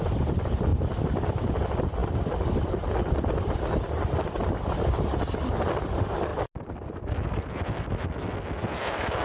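Wind buffeting the microphone from the open side of a moving car, over low road rumble. The sound drops out for an instant about six and a half seconds in and returns as a steadier, hissier rush.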